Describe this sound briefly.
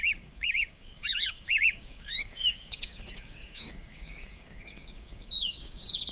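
Recorded birdsong from a bird-sound record: birds singing and calling, with chirps, whistles and fast trills overlapping one another without a break.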